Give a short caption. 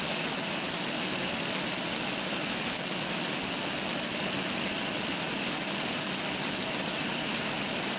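Steady rushing of wind and road noise picked up by a handlebar-mounted camera on a road bike riding at speed on asphalt.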